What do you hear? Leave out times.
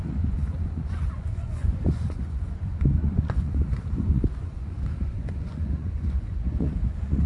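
Wind buffeting the microphone: a low, gusty rumble that rises and falls throughout.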